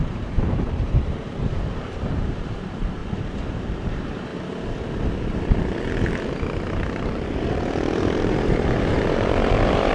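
Trail bike riding at speed, with wind rumbling on the helmet microphone over the engine. From about seven and a half seconds in, an engine pulls harder, its note rising steadily and getting louder.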